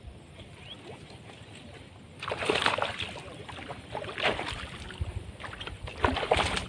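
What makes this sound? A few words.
fish splashing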